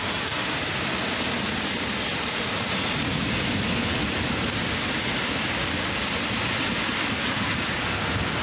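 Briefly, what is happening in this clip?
Heavy downpour: a steady, even hiss of hard rain.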